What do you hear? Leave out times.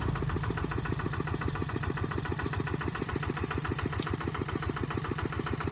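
Single-cylinder diesel engine of a two-wheel walking tractor running steadily with an even, rapid thudding beat.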